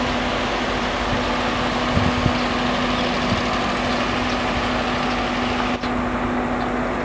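Steady mechanical hum holding one constant low tone over a broad hiss, with a brief dip about five and a half seconds in.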